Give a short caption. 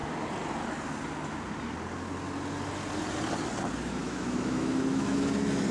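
Single-deck bus's diesel engine pulling away under load, growing louder and rising in pitch as it accelerates past; the uploader says this engine has rod knock.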